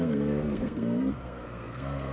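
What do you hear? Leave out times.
Two-stroke dirt bike engine under way, its revs rising and falling again and again with the throttle.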